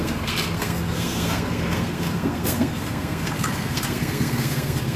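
An engine idling steadily with a low hum, with occasional light clicks over it.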